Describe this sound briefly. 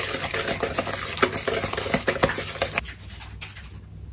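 Wire whisk beating butter in a mixing bowl: fast, quiet scraping and clicking of the wires against the bowl.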